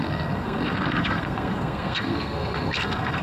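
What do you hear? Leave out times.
Distant vehicle engine running low and steady as it tows a chicken coop.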